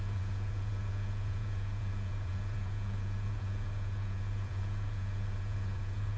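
Outboard motor of a Yamaha FAST26 pleasure boat running steadily with the boat underway: a loud, constant low drone.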